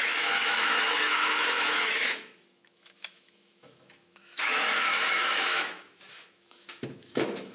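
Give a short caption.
Power saw cutting a flooring board in two runs.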